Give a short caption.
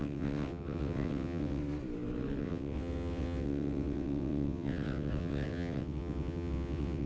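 Yamaha YFZ450R quad's single-cylinder four-stroke engine running under load while being ridden, its revs repeatedly rising and falling on the break-in ride of a new engine.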